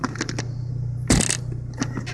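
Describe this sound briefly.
Car engine's low steady hum heard from inside the cabin while creeping in slow traffic, with irregular sharp clicks and rattles from loose things in the car.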